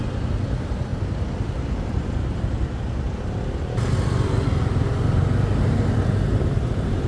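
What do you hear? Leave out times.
Motorcycle riding in city traffic.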